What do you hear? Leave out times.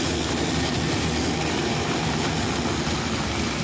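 N scale model diesel locomotives and cars running along the track.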